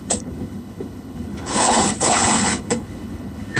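Handling noise from a small plastic desk fan standing on a metal tin base: a light click early on, a brief rubbing, scraping noise about two seconds in, then one sharp click near the end.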